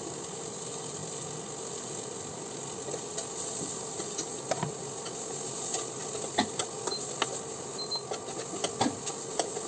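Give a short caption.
Food sizzling in a frying pan.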